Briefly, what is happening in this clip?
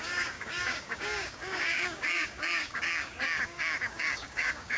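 Flock of domestic ducks quacking in a busy chorus.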